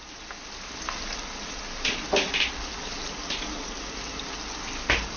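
Sliced onions and green chillies sizzling quietly in oil in a nonstick wok on medium heat, with a steady hiss and scattered crackles, and a few sharper clicks.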